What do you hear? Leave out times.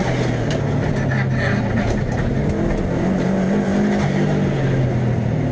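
Subaru Legacy RS Group A rally car's turbocharged 2.0-litre flat-four boxer engine under hard driving, heard from inside the stripped cabin. The engine note climbs and drops again and again as the car accelerates, lifts and shifts through the corners.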